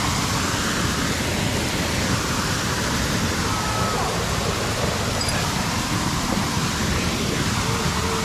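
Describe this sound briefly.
Steady roar of a 40 m waterfall: a continuous, even rushing of falling water.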